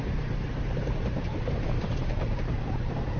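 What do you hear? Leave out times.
TVS Apache RTR motorcycle engine running at a steady cruise, with wind and road noise rushing over the helmet-mounted microphone.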